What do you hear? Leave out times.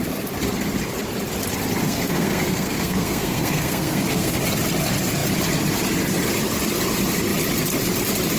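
Small hail mixed with rain falling on a wooden deck and pergola.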